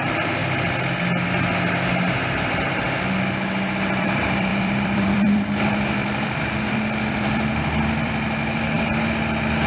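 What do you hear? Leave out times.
Mercedes-Benz Atego 1422 aerial ladder truck's diesel engine running steadily, powering the hydraulics while the 32 m ladder retracts and lowers.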